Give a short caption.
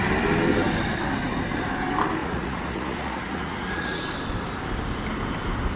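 City street traffic.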